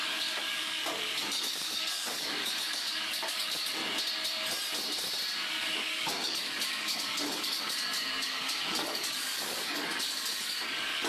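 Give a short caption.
GROWI firewood saw running and cutting logs with its circular blade, a steady machine noise with frequent irregular knocks as cut wood pieces clatter down the chute onto the conveyor belt.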